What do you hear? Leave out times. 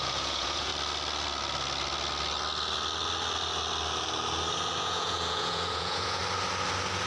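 Belarus tractor diesel engines running hard under load as a heavily loaded sugarcane trolley is pulled, putting out black exhaust smoke.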